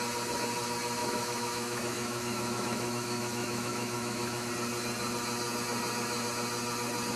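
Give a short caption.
Steady electrical hum with a faint whir, unchanging throughout.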